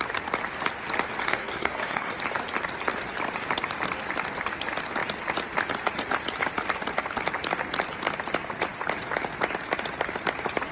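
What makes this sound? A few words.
audience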